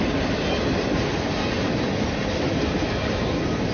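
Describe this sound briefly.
Union Pacific intermodal freight train's double-stack container cars rolling past, wheels running on the rails with a steady low noise that keeps on without a break.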